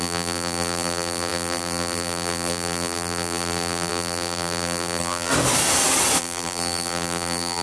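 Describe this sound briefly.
Mazak Integrex CNC multi-tasking lathe running and machining an SW slip: the spinning spindle and chuck give a steady whine of several tones, one of them high-pitched.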